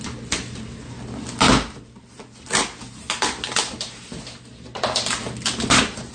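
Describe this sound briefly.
A cardboard shipping box being torn open by hand and its brown packing paper pulled out: a string of sharp ripping and crinkling noises.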